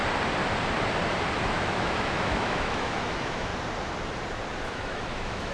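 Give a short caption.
Glacial meltwater river rushing over rocks.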